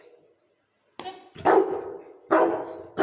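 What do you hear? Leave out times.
A Rottweiler barking in loud single barks, about eight in all, each trailing off in a short echo. He is barking at a stuffed toy puppy that is being hit and waved at him, objecting to it being hit.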